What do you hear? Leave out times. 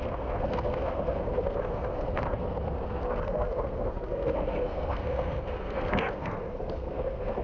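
Mountain bike riding down a trail: steady wind rush over the microphone and rolling rumble, with frequent sharp clicks and rattles from the bike over rough ground.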